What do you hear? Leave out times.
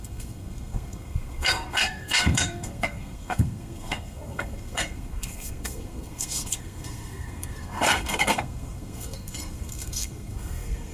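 Scattered metal clinks and knocks as a steel jack stand is set under the raised car beside a scissor jack and the jack's crank handle is handled.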